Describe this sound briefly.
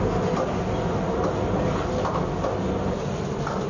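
Steady hum and hiss of a commercial kitchen.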